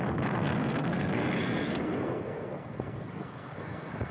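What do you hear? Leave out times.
Loud, steady wind rush on the microphone mixed with vehicle noise from riding a motorcycle.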